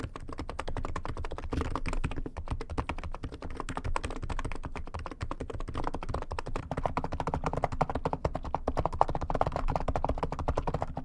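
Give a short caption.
Fast, continuous typing on a NiZ Atom68 keyboard with electrostatic capacitive switches.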